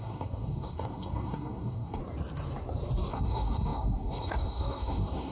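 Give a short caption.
Footsteps on a gravel and sandy path at a steady walking pace, a regular run of short scuffs and crunches.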